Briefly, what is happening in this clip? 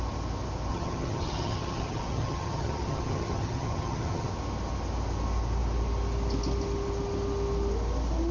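Inside a stopped electric commuter train car, with a steady low hum from its equipment.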